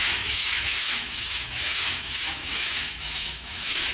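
Stiff plastic broom scrubbing a wet tiled floor in quick back-and-forth strokes, about two a second, stopping just before the end.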